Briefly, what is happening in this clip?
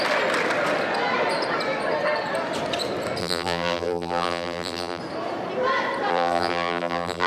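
A basketball being dribbled on a hardwood gym floor during live play, over steady crowd chatter in a large, echoing gym.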